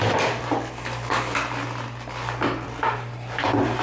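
A thin clear plastic bag crinkling and rustling in irregular bursts as it is pulled open by hand to get a small toy out.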